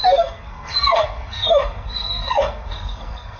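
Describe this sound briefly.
Whippet whining: a string of about ten short, high cries, each falling in pitch. He is crying because a chew bone is stuck inside his rubber ball and he can't get it out.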